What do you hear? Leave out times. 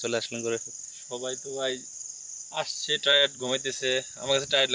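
A steady, high-pitched chorus of insects runs without a break under men talking.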